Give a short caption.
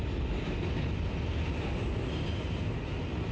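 New York City subway 4 express train running at speed in the tunnel, heard from inside the car: a steady, heavy rumble of steel wheels on rail with light clicking over the track.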